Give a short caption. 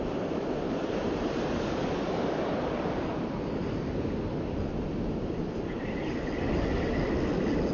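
Wind buffeting the microphone over breaking surf: a steady, loud rumble and hiss, with a thin high tone that comes and goes several times.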